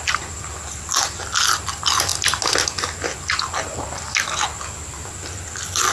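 Crisp crunching and chewing of raw green salad vegetables, picked up close on a phone headset microphone: a quick run of crunchy bites from about half a second in, and a few more crunches near the end.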